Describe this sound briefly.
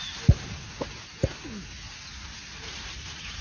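A football being struck in a goalkeeper drill: several sharp thuds.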